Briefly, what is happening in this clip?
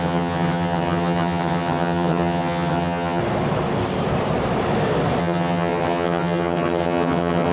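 MTR M-Train (Metro-Cammell electric multiple unit) pulling out of an underground station.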